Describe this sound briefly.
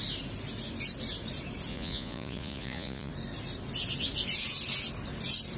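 A flock of Fischer's lovebirds chattering in an aviary.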